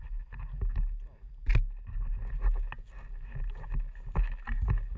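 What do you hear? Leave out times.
Rustling and footsteps through long grass and brush.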